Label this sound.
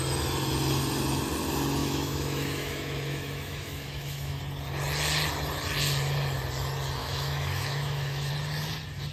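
tractor engine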